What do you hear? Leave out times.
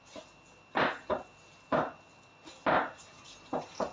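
Knife chopping through a log of date-filled semolina dough to cut makrout pieces: about eight short, sharp chops at uneven intervals, the first the loudest.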